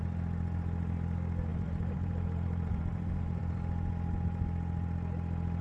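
A steady low engine drone with a faint thin whine above it.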